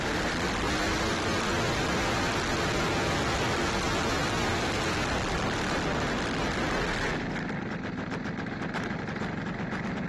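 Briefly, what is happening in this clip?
Two-stroke gasoline engine of a 30% scale Yak 54 RC aeroplane running steadily on the ground, very loud and harsh, heard from a camera strapped to the wing.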